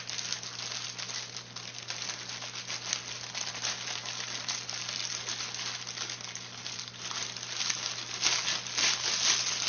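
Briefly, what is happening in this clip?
Plastic wrapping crinkling and crackling as a large aquarium canister filter is pulled out of its packaging.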